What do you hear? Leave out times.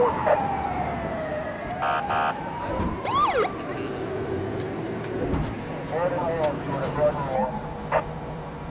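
Emergency vehicle sirens, several overlapping.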